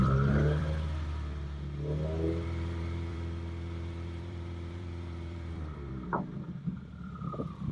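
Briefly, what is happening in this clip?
2015 Subaru WRX's turbocharged 2.0-litre flat-four revved through a Nameless axle-back exhaust.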